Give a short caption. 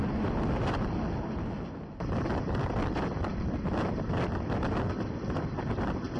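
Wind buffeting the microphone over the steady rumble of a narrow-gauge steam train's carriage running along the track.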